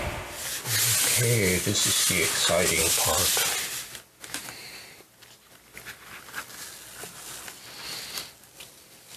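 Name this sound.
electric fan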